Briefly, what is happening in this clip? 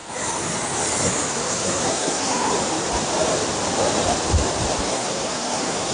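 Steady, loud rush of a monsoon-swollen waterfall crashing into its plunge pool, with scattered low thumps on the microphone.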